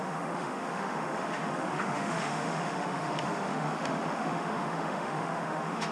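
Steady rushing wind and road noise on a motorcycle-mounted camera's microphone as the bike rolls slowly, with a few faint ticks.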